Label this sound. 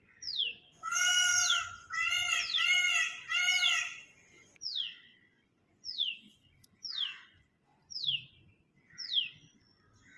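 bird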